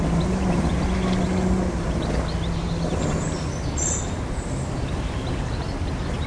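A steady low motor hum, its pitch shifting slightly now and then, over outdoor background noise.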